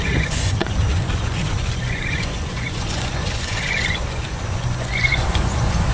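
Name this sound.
bird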